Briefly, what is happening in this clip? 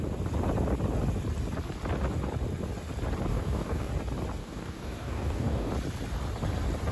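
Strong wind buffeting the microphone over the rush of water churning in the wake of a Mini 6.50 racing sailboat moving fast.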